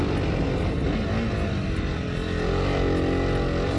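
Motorcycle engine running under load as the bike climbs a steep dirt track. The revs sag about halfway through, then rise again near the end.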